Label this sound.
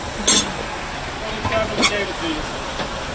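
shout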